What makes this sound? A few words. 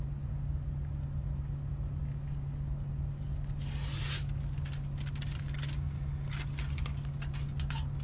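foil duct wrap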